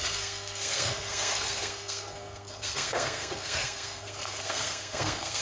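Vegetable stir-fry sizzling and steaming in a stainless steel pan: a steady hiss with a few soft pops and crackles.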